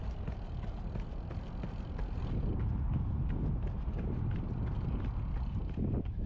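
Running footsteps: shoes striking wet paving in a steady quick rhythm, about three footfalls a second, under a constant low rumble of wind on the microphone.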